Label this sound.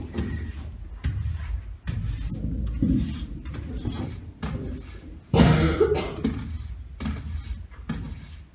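broom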